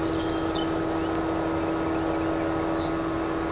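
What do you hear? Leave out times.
A songbird singing over and over.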